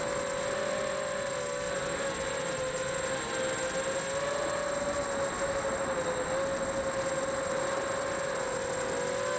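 FPV quadcopter's electric motors and propellers whining steadily, picked up by the camera on board. The pitch wavers slightly with the throttle, and a thin high steady tone sits above it.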